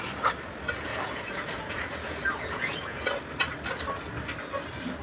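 Steel spatula stirring fish curry in a steel kadai, with scattered light clinks and scrapes of metal on metal over the thick gravy.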